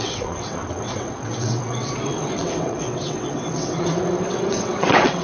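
Crickets chirring steadily at night, with one sharp crack of wooden pallet boards being broken apart about four and a half seconds in.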